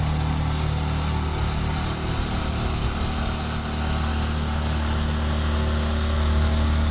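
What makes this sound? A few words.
engine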